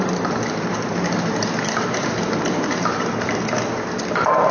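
A spoon stirring sharbat in a glass jug: a steady swishing of the liquid with light ticks of the spoon against the glass, briefly louder near the end.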